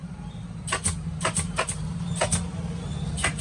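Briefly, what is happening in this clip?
Pneumatic staple gun firing staples through a vinyl seat cover into a motorcycle seat base: about seventeen sharp shots, irregular and often in quick pairs.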